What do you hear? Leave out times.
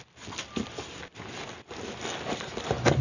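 Cardboard parcel being opened and handled: rustling and crinkling of the box and its packing, with a few sharp clicks and snaps.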